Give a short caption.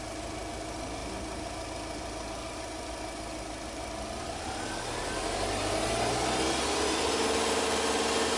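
Subaru Legacy Touring Wagon 2.0GT spec B's turbocharged EJ20 flat-four (boxer) engine idling steadily, heard from the front with the bonnet open.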